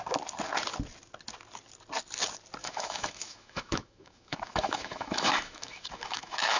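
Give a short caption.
Plastic shrink wrap being torn and crinkled off a cardboard hockey card retail box in irregular bursts, with a few sharp taps from handling the box.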